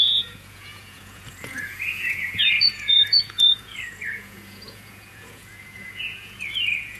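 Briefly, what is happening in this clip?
Songbirds singing outdoors, several chirping and warbling phrases overlapping.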